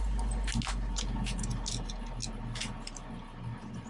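Light crackling and clicking of thin clear plastic wrap being peeled off a first-generation Apple Pencil by hand. A low hum underneath fades away over the first three seconds.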